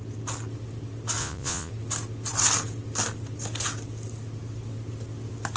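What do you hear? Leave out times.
Cat batting clear plastic iced-tea cap rings around a cardboard box.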